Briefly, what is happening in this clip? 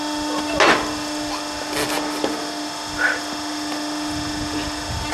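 Log splitter running with a steady motor hum while wood splits with sharp cracks.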